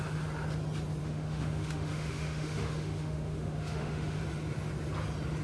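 An engine running steadily, a constant low hum with no change in speed.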